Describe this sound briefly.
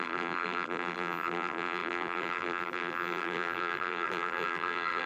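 Lionel O-gauge model steam trains running on three-rail track: a steady rumble of wheels and motors with a rapid, regular clicking from the rails and a steam hiss from the locomotives' sound systems.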